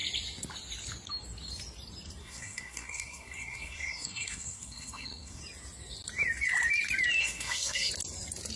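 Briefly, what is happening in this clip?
Ducklings peeping.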